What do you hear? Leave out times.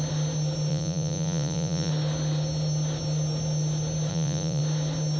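Lycoming T55 gas turbine of an unlimited hydroplane running at steady high power, heard on board: a high whine over a deep drone.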